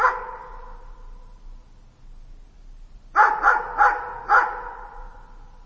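Dog barking: a single bark, then a quick run of four barks about three seconds later, each ringing on in a long echo.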